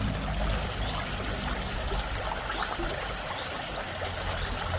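Shallow stream running and rippling steadily.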